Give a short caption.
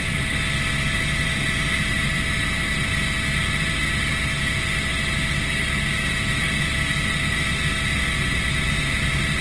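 Helicopter in flight heard from inside the cabin: a steady drone from the rotor and engine with a steady high whine over it.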